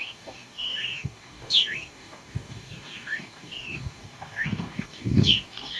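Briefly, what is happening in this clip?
Young peachicks, about twenty days old, peeping in short repeated chirps. A few sharp knocks sound as beaks peck at the feed tray.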